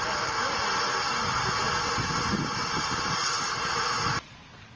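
Steam hissing steadily from the John Molson, a 2-2-2 replica steam locomotive standing in steam; the hiss cuts off suddenly near the end.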